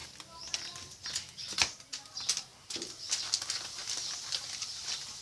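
Clicks and rustles of a phone being handled and carried at close range, with a few faint low bird calls; one sharp click about one and a half seconds in is the loudest sound.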